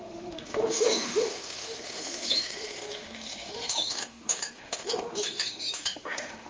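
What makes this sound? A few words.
pouring water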